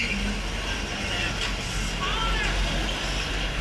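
Outdoor track ambience: a low steady rumble with faint voices in the background, and a sharp click about one and a half seconds in.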